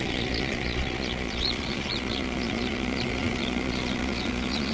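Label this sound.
house sparrow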